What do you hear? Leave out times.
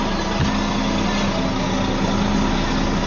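Truck diesel engine idling with a steady hum.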